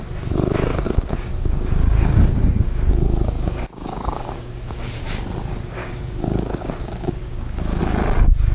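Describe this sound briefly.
Domestic cat purring close to the microphone.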